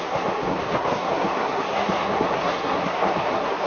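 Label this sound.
passing train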